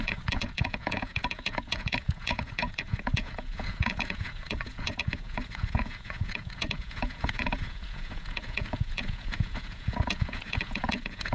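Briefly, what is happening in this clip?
Scott Genius 740 mountain bike rolling fast down a rough dirt and leaf-covered trail: a low rolling rumble from the tyres, with the bike and camera mount rattling and clattering irregularly over every bump.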